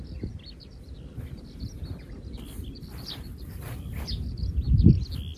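Outdoor ambience of wind on the microphone, a low rumble, with small birds chirping now and then. The rumble swells briefly about four and a half seconds in.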